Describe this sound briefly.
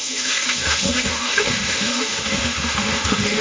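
Water pouring from the cut end of a bamboo pipe into a bamboo cup.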